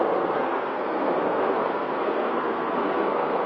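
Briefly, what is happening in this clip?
Steady rush of airflow and propeller noise on the onboard camera microphone of an FPV aircraft in cruise flight, with a faint steady whine held underneath.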